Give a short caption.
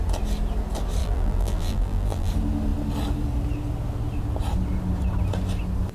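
Kitchen knife slicing shallots, garlic and bird's eye chilies on a wooden cutting board: a run of quick, irregular taps of the blade on the board.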